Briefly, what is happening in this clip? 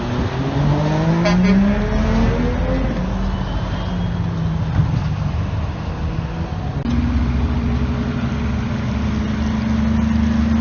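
Heavy diesel dump truck engines pulling away under load, one after another.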